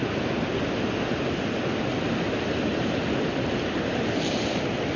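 Steady rush of river water running over rocks and riffles, with a short brighter hiss about four and a half seconds in.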